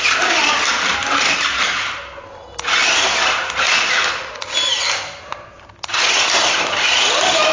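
Small electric drive motors and plastic gearboxes of a toy RC stunt car whirring in three runs as it is driven over a stone floor, stopping briefly about two seconds in and again about five and a half seconds in.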